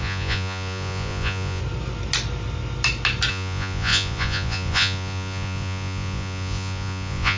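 Two Allen keys clicking and clinking against a stunt scooter's rear axle bolts as the back wheel is tightened: a few scattered light metallic clicks, irregularly spaced, over a low steady hum.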